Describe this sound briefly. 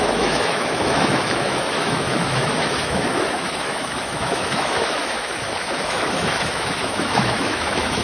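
Rushing, splashing river water as elephants wade through it, with wind buffeting the microphone.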